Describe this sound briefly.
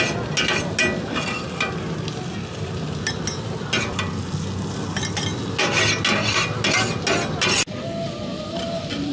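Metal spatulas scraping and clacking on a hot steel griddle and pan as cheese and corn are stirred and scraped up, over a steady sizzle.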